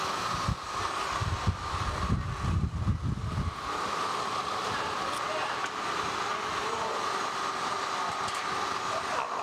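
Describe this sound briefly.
Steady machinery noise of a food-processing plant: a hiss with a constant whine running through it. Low thumps from footsteps and handling come and go.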